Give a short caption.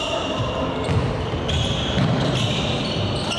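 Basketball game on a wooden gym floor: a ball bouncing as it is dribbled, with sneakers squeaking several times on the boards as players run the court.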